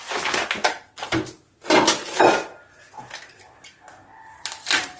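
Kitchen handling sounds on a wooden cutting board: a knife and a plastic-wrapped pack of crab sticks, a run of rustles and sharp knocks, the loudest two a little after two seconds in.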